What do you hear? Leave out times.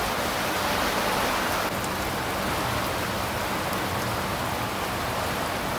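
Steady heavy rain falling on a wet street and roof, a constant even hiss.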